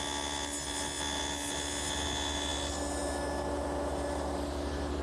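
Table saw running with a stacked dado blade, cutting a tenon on the end of a cypress brace. The cutting noise eases about two and a half seconds in, leaving the saw motor and blade running.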